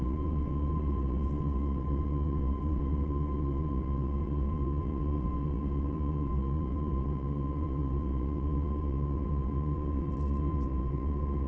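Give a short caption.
Cabin noise of an Airbus A321neo climbing on its CFM LEAP-1A engines.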